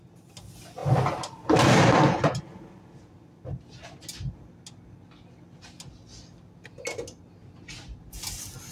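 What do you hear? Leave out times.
Kitchen handling sounds as marinated ribs are worked into a plastic tub of flour.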